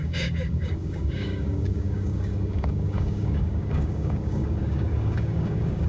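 Car cabin noise while driving: a steady low engine and road rumble.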